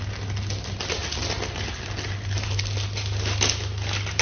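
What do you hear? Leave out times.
Phones being handled: a run of light rustles, crinkles and small clicks, over a faint steady low hum.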